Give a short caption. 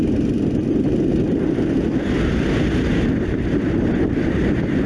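A 9 hp racing kart engine heard from on board, running continuously at speed around the circuit. Its sound brightens at a few points and eases between them as the throttle opens and closes through the corners.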